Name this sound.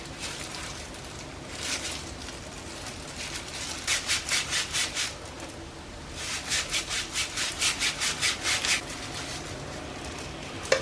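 sushi mat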